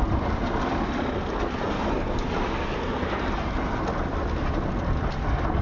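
A 1998 GMC Yukon's V8 driven hard in tight turns on loose dirt, heard from inside the cab. The engine runs under load and the tyres churn and throw dirt, making a steady, dense rumble.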